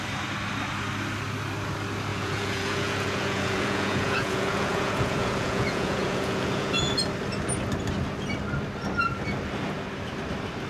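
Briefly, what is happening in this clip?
Claas Jaguar 860 self-propelled forage harvester running steadily while chopping maize and blowing it through its spout into a silage trailer, with the engine of the tractor alongside.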